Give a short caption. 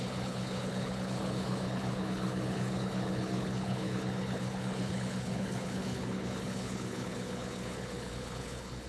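Jetter rig's John Deere 4045 four-cylinder diesel engine running under load, driving the triplex plunger pump, with the hiss of a high-pressure water jet from the hose wand.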